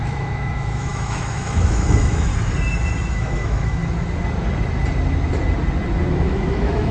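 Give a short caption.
R68 subway train in the station pulling out.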